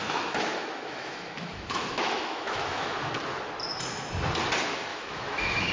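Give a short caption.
A squash rally: a squash ball struck by rackets and smacking the front and side walls, a string of sharp cracks and thuds at irregular intervals, echoing in the enclosed court. Short high squeaks of court shoes on the hardwood floor come between shots.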